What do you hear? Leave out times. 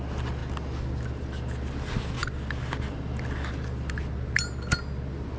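Hands handling a nylon starter pull rope and small parts on a metal workbench, with faint clicks over a steady low hum.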